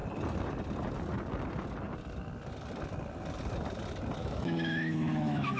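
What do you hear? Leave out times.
Motorcycle engines during wheelies: first a rough, noisy engine sound mixed with wind.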